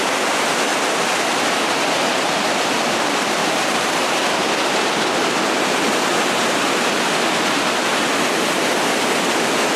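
Hemlock Falls and the whitewater cascade below it: a steady, loud rush of falling and tumbling water.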